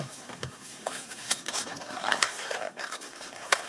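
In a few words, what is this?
cardboard box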